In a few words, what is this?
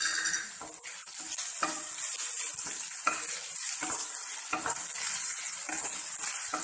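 frying pan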